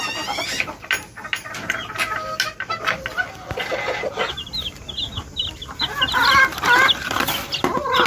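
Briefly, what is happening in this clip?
A flock of chickens clucking as they peck eagerly at feed in bowls, with many quick beak taps on the bowls.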